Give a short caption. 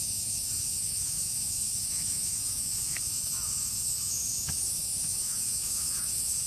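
Outdoor summer ambience: a steady high-pitched chorus of insects, with crows cawing a few times.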